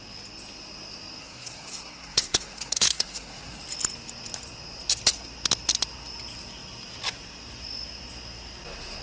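Steady high-pitched chirring of night insects, with clusters of sharp metallic clicks and jangles from officers' gear about two and a half and five and a half seconds in, and one more click near the end.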